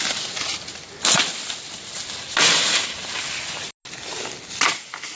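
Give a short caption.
Long pole striking the branches of a walnut tree to knock the nuts down.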